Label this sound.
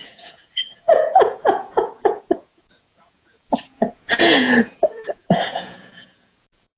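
laughter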